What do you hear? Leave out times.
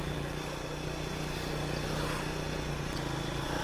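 Triumph Speed 400's 398 cc single-cylinder engine running steadily under way, with wind and road noise.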